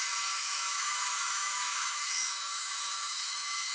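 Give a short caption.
A bench belt grinder runs steadily while a steel blade cut from an old file is pressed against the belt in repeated passes. A high grinding hiss swells and fades with each pass over the steady whine of the machine.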